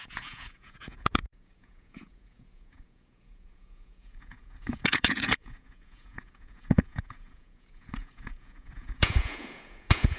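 Footsteps and brush crashing through dry leaves and undergrowth as the hunter closes in on a setter on point. Near the end come two sharp shotgun shots less than a second apart, each with a ringing tail.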